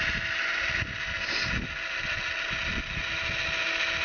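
Wedico scale RC Caterpillar 966 wheel loader working in snow: its electric motors and hydraulic pump give a steady whine. Gusty wind rumbles on the microphone.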